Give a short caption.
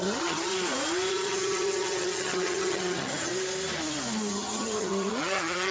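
ATV (quad) engine revving up and down on a muddy trail.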